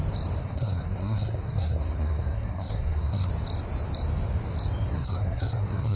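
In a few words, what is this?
cricket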